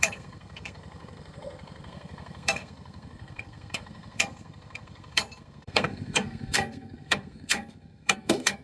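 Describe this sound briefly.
Sharp metal-on-metal hammer strikes on a walk-behind tractor's engine during an engine teardown, with the cylinder liner being worked on. A few scattered blows come first.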